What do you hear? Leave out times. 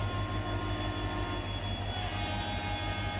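Diesel locomotive engines running with a deep steady hum.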